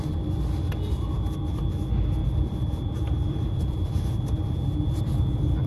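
Paper towel rubbing and rustling against the metal bore of a throttle body, in a few faint scrapes, over a steady low background rumble with a faint high steady hum.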